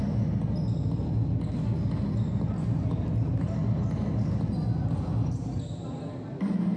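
Indoor basketball game: crowd voices and a basketball bouncing on the court, with short high squeaks over the top. The noise dips briefly about five and a half seconds in, then picks up again.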